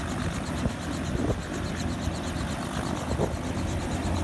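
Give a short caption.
Small helicopter running on the ground, its engine making a steady drone under the fast, regular chop of the turning main rotor blades.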